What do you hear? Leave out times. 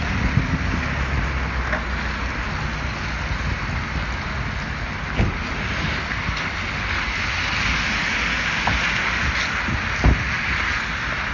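Wind buffeting the phone's microphone with an uneven rumble, over a steady hiss of rain falling on wet asphalt.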